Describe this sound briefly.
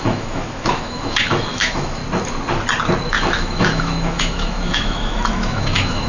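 A person chewing and eating food by hand, with irregularly spaced sharp mouth clicks.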